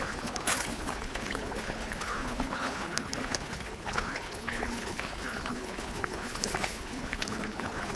we are actually sharing mic and headphone while walking together with a little girl